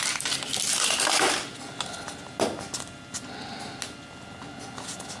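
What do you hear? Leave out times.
Kinder Surprise egg's foil wrapper and paper toy leaflet rustling, crinkling and tearing as they are handled, in bursts.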